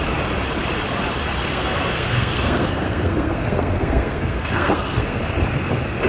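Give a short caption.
Steady rush of wind and traffic noise while riding a motorbike through busy city traffic, with the engines of the surrounding scooters and cars running.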